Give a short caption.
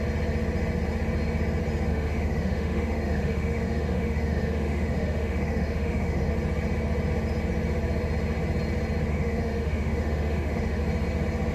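A steady mechanical hum made of several constant tones, unchanging throughout.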